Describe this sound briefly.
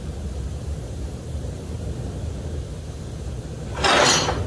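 Small steel door-handle regulator parts being set down and handled on a steel workbench.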